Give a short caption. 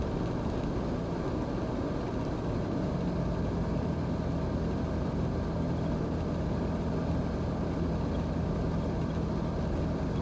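Car engine drone and tyre and road noise heard from inside the cabin while cruising at highway speed.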